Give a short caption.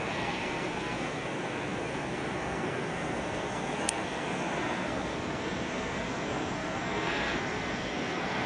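Boeing 737-400 jet engines heard from a distance as the airliner approaches and touches down. The sound is a steady rush that grows a little louder.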